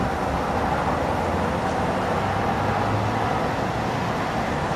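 Strong wind blowing steadily, an even rushing noise mixed with distant city traffic.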